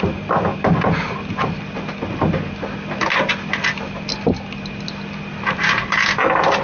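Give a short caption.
Metal parts of a Logan lathe's tailstock clamp, the threaded bolt, clamp block and tailstock, clinking and scraping as they are handled and fitted together.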